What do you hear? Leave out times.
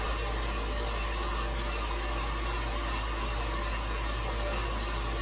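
Electric tilt-head stand mixer running steadily at slow speed, its beater working a creamed butter-and-sugar batter as eggs are added one at a time.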